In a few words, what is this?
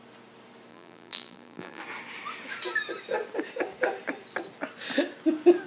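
dog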